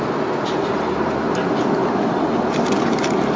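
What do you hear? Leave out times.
Steady cabin noise inside an Airbus A340-600 in flight: the drone of its four engines and of the air rushing past the fuselage.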